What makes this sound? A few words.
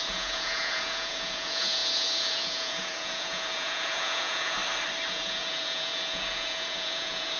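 vacuum cleaner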